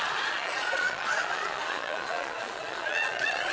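Theatre audience laughing after a punchline, the laughter dying away into scattered chuckles.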